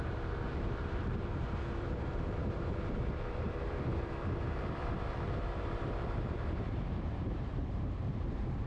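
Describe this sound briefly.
Wind buffeting the microphone of a moving motor scooter, over the drone of the scooter's single-cylinder engine.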